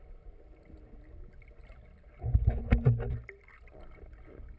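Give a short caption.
Muffled water sloshing and bubbling around a submerged camera, coming in irregular louder bursts with a low rumble.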